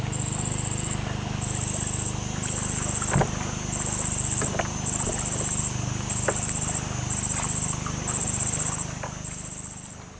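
Insects calling in a high, pulsing buzz, each pulse about half a second long and repeating a little more than once a second, stopping near the end. A single sharp knock sounds about three seconds in.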